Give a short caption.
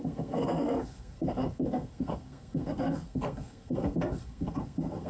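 Pen writing on paper: a faint run of short, irregular scratching strokes.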